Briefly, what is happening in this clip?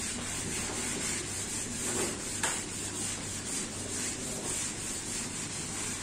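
Whiteboard eraser rubbing across a whiteboard.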